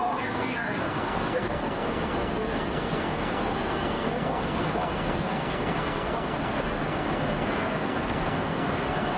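Warehouse conveyor system running: a steady, loud mechanical din from belt and roller conveyors, with faint voices under it.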